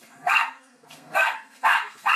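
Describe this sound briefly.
Small dogs, Bichon Frises and a Löwchen, barking in play.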